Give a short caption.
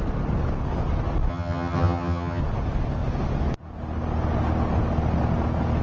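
Yamaha motorcycle cruising at highway speed, its engine drone mixed with wind and road noise.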